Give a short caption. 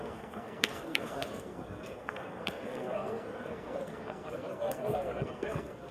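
Indistinct chatter of several people talking, with a few sharp clicks scattered through.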